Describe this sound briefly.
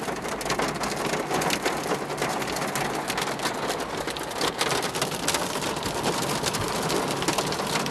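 Heavy hail and rain pelting a car's roof and windows, heard from inside the cabin.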